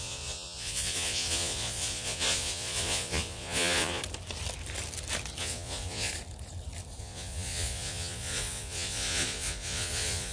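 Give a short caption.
Thin paper of a sky lantern crinkling and rustling in irregular crackles as it is handled and unfolded.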